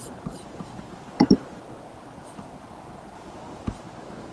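A computer mouse button clicked once, heard as a quick pair of sharp ticks (press and release) a little under one and a half seconds in, over quiet room tone with a few fainter ticks.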